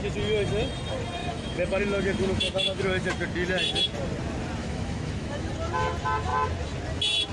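Busy roadside with a crowd talking and vehicle horns honking: short high toots about two and a half and three and a half seconds in and again near the end, and a quick run of four lower beeps just before that.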